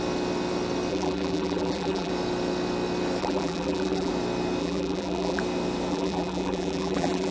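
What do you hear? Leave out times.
A steady mechanical hum made of several steady tones.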